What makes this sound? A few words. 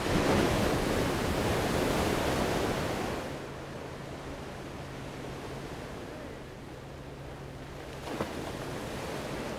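ocean waves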